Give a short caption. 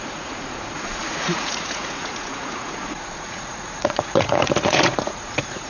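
A steady high-pitched insect drone.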